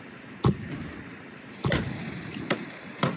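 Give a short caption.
Heavy meat cleaver chopping lamb on a wooden chopping block: about nine sharp, separate chops at irregular intervals.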